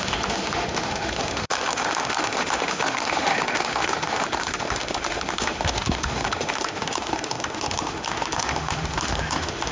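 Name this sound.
applause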